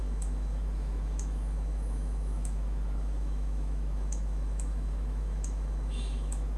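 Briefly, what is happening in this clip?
Computer mouse clicking a dozen or so times at irregular intervals, over a steady low electrical hum.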